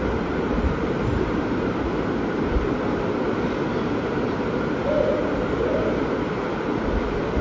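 Hands kneading and pressing a lump of dough in a steel plate, soft and faint, with a few low knocks, over a steady rushing background noise. A brief faint tone is heard about four and a half seconds in.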